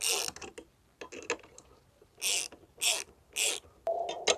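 Ratchet wrench worked in short strokes, tightening the nuts on a pole-mount bracket: several separate bursts of ratchet clicking with single clicks between them.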